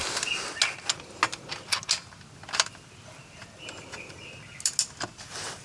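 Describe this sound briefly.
Ratchet wrench clicking in short, irregular runs as the manual gearbox's strainer plug is tightened.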